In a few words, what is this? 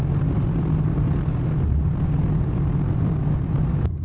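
rumble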